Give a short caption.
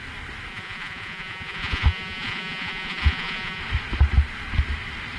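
Mountain bike riding downhill, heard through a helmet-mounted camera: a steady hiss of wind and tyre noise with scattered low thumps as the bike jolts over bumps.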